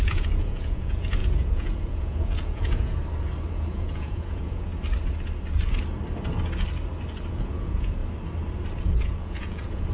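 Road noise from a car driving at highway speed: a steady deep rumble with scattered small clicks and knocks.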